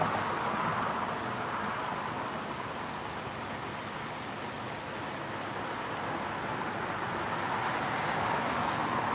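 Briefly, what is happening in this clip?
Road traffic passing.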